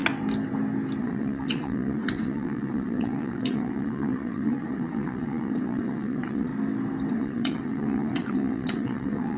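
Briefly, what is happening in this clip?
A person chewing coffee-dunked pandesal, with irregular soft wet clicks and smacks from the mouth, over a steady low hum.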